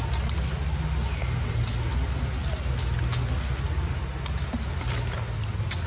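Outdoor ambience: a steady low rumble and a constant high thin whine, with a few faint light clicks and rustles of dry leaves as young macaques move about on the ground.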